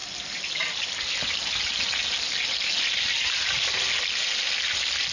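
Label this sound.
deep frying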